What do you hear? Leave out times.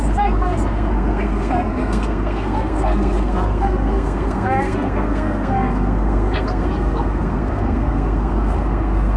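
Steady low rumble of an Airbus A330 airliner's cabin air system, with passengers talking in the background.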